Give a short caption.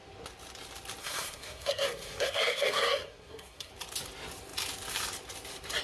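Knife sawing through a loaf of bread.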